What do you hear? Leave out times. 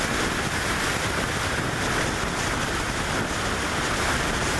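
Steady wind rush buffeting the microphone of a camera mounted on a moving 2005 Honda VFR800, with the bike's V4 engine running beneath it at a steady cruise.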